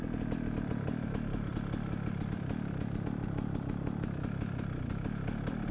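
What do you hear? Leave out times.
Dirt bike engine close to the microphone, revving up and down over and over while riding.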